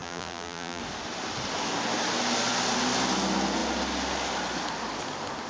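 A car passing close by on a wet road: tyre hiss swells to a peak about halfway through and then fades, with a low engine hum under it.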